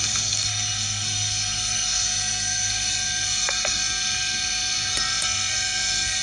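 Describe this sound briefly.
Steady electrical hum with a faint high whine, with a few faint clicks from the instrument's rotary knob being turned.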